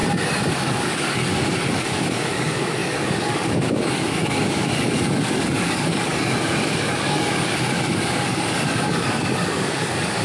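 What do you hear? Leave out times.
Container freight train's wagons rolling past on the rails: a steady rolling rumble of wheels with a faint steady whine above it, and louder wheel knocks now and then.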